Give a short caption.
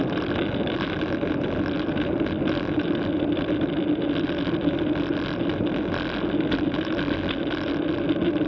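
Steady rush of wind and tyre noise picked up by a camera mounted on a bicycle riding at about 30 km/h, with a constant low hum and no breaks.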